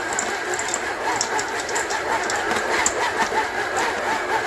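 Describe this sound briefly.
Electric stand mixer running steadily, its flat beater working thick chocolate chip cookie dough in a stainless steel bowl, with many small knocks from the dough and beater.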